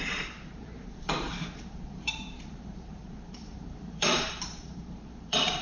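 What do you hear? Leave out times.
Knife and fork scraping and clinking against a ceramic plate while cutting through a stack of pancakes.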